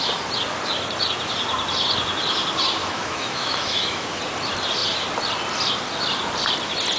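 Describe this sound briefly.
Outdoor birdsong: small birds chirping in quick repeated high notes throughout.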